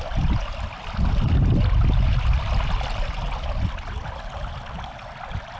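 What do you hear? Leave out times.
Spring water running in a stone-lined channel.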